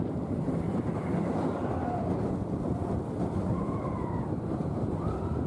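Big Thunder Mountain Railroad mine-train roller coaster running along its track, a steady rumbling noise with wind buffeting the microphone. A few faint short wavering tones sound above it now and then.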